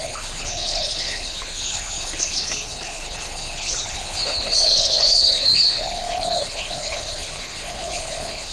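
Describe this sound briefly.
Wild birds calling.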